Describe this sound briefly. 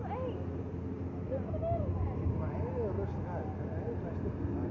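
Shrieks and yells from riders on a thrill ride, in two clusters.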